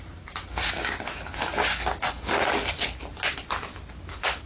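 Paper banknotes being handled and counted by hand: a string of short, faint rustles as bills are pulled out of a clear plastic envelope and off a stack.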